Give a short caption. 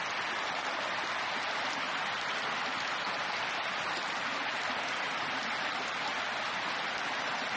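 Steady rain falling: an even hiss with a few distinct drops ticking now and then.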